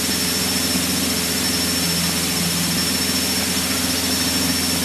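Cessna 152's four-cylinder Lycoming engine and propeller in cruise, heard inside the cabin: a steady, even drone with a faint steady high whine over it.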